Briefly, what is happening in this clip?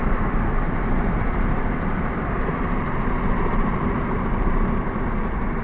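Car driving, recorded through a tiny keychain spy camera's microphone: a steady low road and engine rumble.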